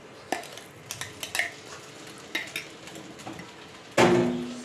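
Glass jar with a wire-clasp lid clinking and tapping against a stainless steel bowl as thick green seasoning is tipped out, with one louder clank about four seconds in that rings briefly.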